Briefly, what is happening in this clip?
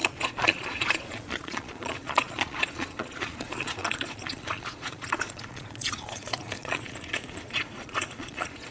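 Close-miked chewing and wet mouth sounds of someone eating sauce-drenched seafood.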